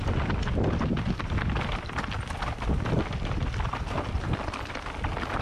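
Mountain bike riding over a rocky trail: tyres on rock and gravel with a dense run of rattling knocks from the bike, over wind rumbling on the microphone.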